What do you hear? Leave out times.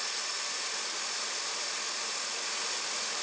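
Fairchild J44 turbojet running steadily on a test stand: a loud rushing jet noise with a high, steady whine on top.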